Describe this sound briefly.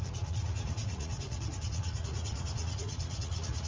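Hand-sanding a knife clamped in a vise with 150-grit sandpaper.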